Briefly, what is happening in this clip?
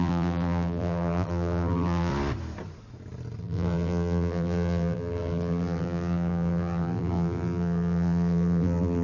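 A side-by-side UTV's engine running loud under heavy throttle, its pitch rising and falling again and again as the gas is worked.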